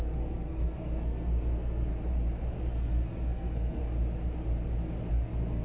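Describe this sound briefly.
Biogas Scania P280 truck driving at speed, heard from inside the cab: a steady engine drone over a heavy low rumble of road and tyre noise.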